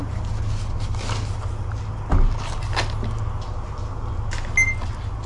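A single short beep about four and a half seconds in, a smartphone barcode scanner reading a product barcode. Before it, about halfway through, a dull thump is the loudest sound, over a steady low rumble.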